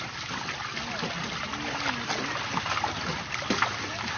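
Water splashing and trickling as a plastic basket is scooped through a packed mass of catfish and lifted out, water pouring through its mesh, with a sharper splash a little before the end.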